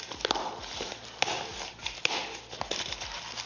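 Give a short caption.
Black plastic parcel wrapping crinkling and crackling as it is handled and pulled open, with irregular sharp crackles.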